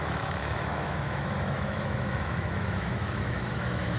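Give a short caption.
Several racing motorcycles' engines running as they lap the circuit, a steady mass of engine noise whose pitch rises and falls with throttle and gear changes.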